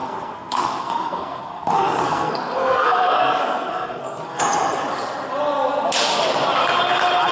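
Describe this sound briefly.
A small rubber handball slapped by hand and smacking off the front wall and floor again and again during a rally, the hits coming at an irregular pace and ringing in a large indoor hall. Voices call and talk alongside the hits.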